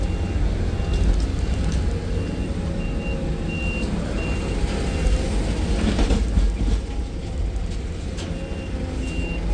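Heavy diesel engine running steadily under a reversing alarm that beeps about three times a second, pausing for a couple of seconds past the middle before starting again. A short hiss about five and a half seconds in.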